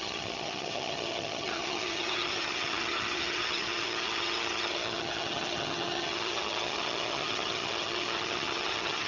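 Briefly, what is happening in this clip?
Paramotor engine and propeller running steadily in flight, a continuous even hum at constant power.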